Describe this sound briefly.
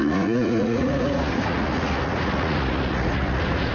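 Motocross bike engine heard from on the bike, its revs climbing and dropping back several times as the rider accelerates out of turns and shifts, over a constant rushing noise.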